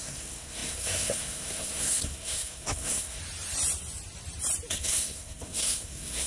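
Feet and snake tongs swishing through tall grass: short dry rustles about once a second, over a steady low rumble.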